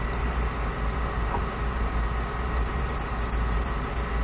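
Light clicking at a computer while a document is paged through: two single clicks, then from about three seconds in a fast run of clicks, about six a second.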